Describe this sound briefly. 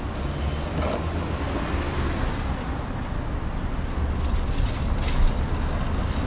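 Street traffic on a city avenue, a vehicle's low rumble growing steadily louder as it approaches.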